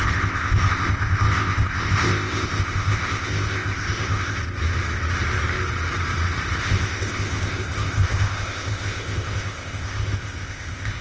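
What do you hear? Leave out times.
Kawasaki motorcycle's engine running steadily at cruising speed, a low drone under the hiss of wind rushing past the bike-mounted camera.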